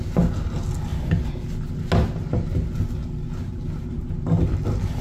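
Wooden spatula stirring and mashing thick fufu dough in a small metal pot, with a few sharp knocks of the spatula against the pot, the loudest about two seconds in.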